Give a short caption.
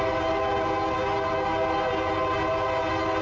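A freight train rumbles past.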